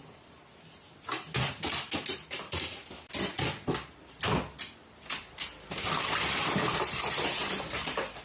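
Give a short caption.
Crow bathing in a plastic basin of water, beating its wings in the water to throw it about.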